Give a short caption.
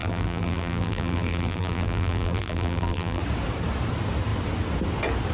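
Light metallic clicks and taps from handling a cam bearing installer tool's steel shaft and fittings inside a Ford 302 small-block, a few scattered over a steady low hum.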